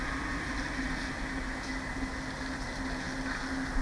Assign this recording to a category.
Soundscapes > Nature